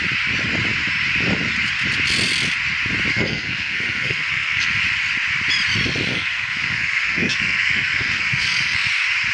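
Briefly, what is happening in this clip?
Black-headed gull colony calling en masse, a dense continuous din of many birds at once with a few sharper single calls standing out, from a colony in the air over people among its nests. Wind buffets the microphone in uneven gusts.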